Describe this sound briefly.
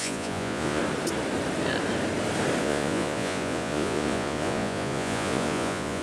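Steady rushing wash of river water on the shingle foreshore, with some wind on the microphone. A faint click or two of stones being moved.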